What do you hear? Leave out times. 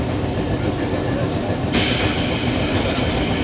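Tobu 6050 series resistance-controlled electric motor car running on the rails: a steady rumble of wheels, TM-63B traction motors and gearing.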